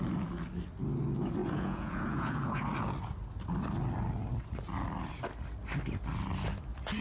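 Small dogs growling in play as they tug on a toy, in a run of low rumbles broken by short pauses, with scattered sharp clicks.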